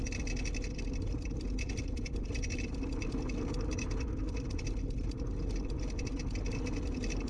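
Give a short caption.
Soapbox car coasting fast downhill: a steady, loud rumble of its wheels rolling on tarmac, mixed with rushing wind, with no engine.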